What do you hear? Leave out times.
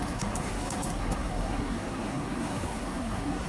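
Scattered computer keyboard key clicks over a steady low background rumble and hum.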